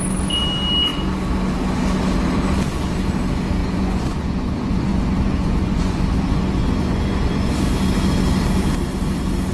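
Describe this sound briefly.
Scania OmniCity N230UD double-decker bus under way, heard inside the upper deck: the steady drone of its rear-mounted nine-litre five-cylinder diesel with road noise.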